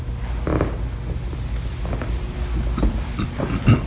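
Grappling on a foam mat: gi cloth scuffing and bodies shifting, with a few short knocks and a louder thump near the end, over a low steady room hum.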